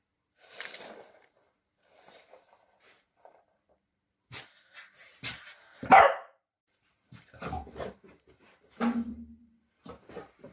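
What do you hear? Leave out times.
A spaniel giving a series of short, separate barks.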